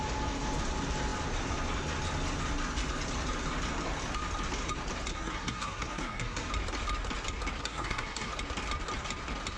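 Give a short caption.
Suspended roller coaster train being hauled up its chain lift hill: a rapid clattering of the lift chain and ratchet with a steady whine.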